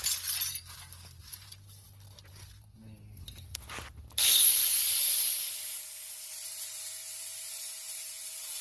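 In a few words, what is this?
cut-off tool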